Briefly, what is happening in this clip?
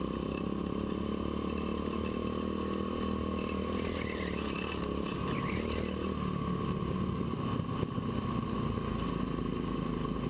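Go-kart engine running hard, heard on board, its pitch rising and falling again and again as the kart accelerates and lifts through the corners.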